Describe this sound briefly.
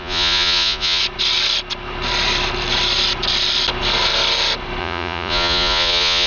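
A turning chisel cutting ridges into a small piece of fir spinning on a wood lathe.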